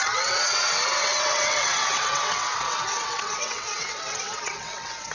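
Crowd of schoolchildren cheering and shouting, rising suddenly, loudest about half a second in, then slowly dying down.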